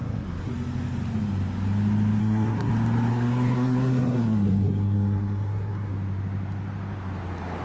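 Pickup truck engine accelerating away through the gears: its pitch climbs and drops back twice, about one and a half and four and a half seconds in, then holds steady. Tyre and road noise from passing traffic swells in the middle and again near the end.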